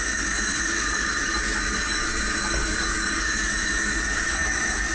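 Bernzomatic Deluxe TX550L camp stove burner, fed from a butane canister, burning with a steady gas hiss.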